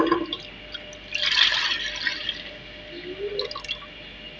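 Blended yogurt, gram flour and water poured into a pot of fried spices, splashing in for about a second. A sharp knock comes at the start, and a few light clicks near the end.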